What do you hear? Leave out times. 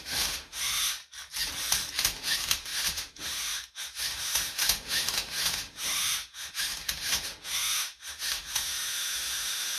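LEGO Mindstorms EV3 MindCuber robot solving a Rubik's cube: its motors whir in quick short bursts as the turntable twists and the arm flips the cube, with clicks and clacks between moves.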